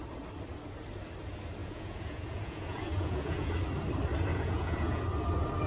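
Freight cars rolling past on jointed rail, a steady rumble of wheels and car bodies. From about halfway through, the diesel engine of a Union Pacific mid-train distributed power locomotive grows louder as it approaches.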